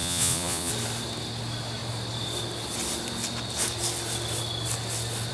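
Crickets chirping steadily in the background, with a faint steady low hum underneath and soft footsteps on grass.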